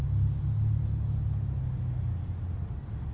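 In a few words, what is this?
vehicle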